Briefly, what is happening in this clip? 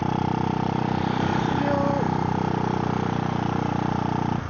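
Honda Supra single-cylinder four-stroke motorcycle engine, mounted on a BMX bicycle, running steadily as the bike rides along, heard from on board.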